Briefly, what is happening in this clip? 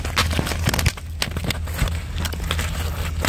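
Irregular sharp clicks, crackles and gritty scrapes: a freshly caught baam (spiny eel) thrashing and slapping on a gritty concrete path.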